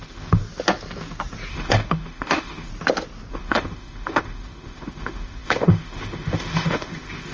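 A series of about seven sharp knocks, irregularly spaced from half a second to a second and a half apart, the last about five and a half seconds in.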